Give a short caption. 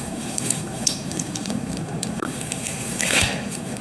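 Old black tape being peeled and torn off a cleaver's wooden handle.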